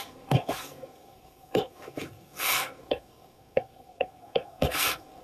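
Stylus tapping and writing on a tablet's glass screen: about nine sharp clicks, coming closer together in the second half, with a few short, soft hissing sounds between them.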